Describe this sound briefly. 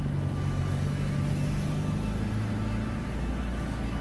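An engine running steadily close by.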